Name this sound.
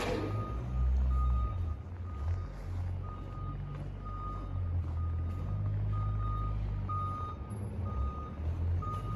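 backup alarm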